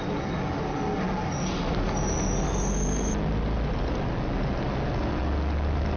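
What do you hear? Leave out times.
Waggon und Maschinenbau diesel railbus running into a station platform, growing louder as it draws alongside.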